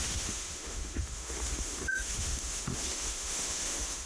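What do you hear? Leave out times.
Wind rumbling on the microphone over a faint steady hiss.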